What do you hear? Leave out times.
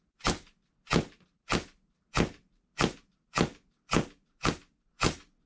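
Smith & Wesson M&P 40 non-blowback CO2 air pistol firing in steady semi-automatic succession.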